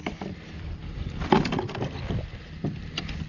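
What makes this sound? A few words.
kayak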